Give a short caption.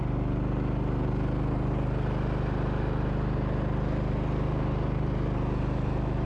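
Riding lawn mower's gasoline engine running loud and steady at high throttle, close to the microphone, while it tows a sled through snow.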